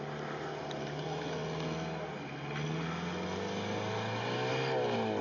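Toyota Land Cruiser 70's engine labouring through deep sand, revving higher from about halfway through and dropping back near the end.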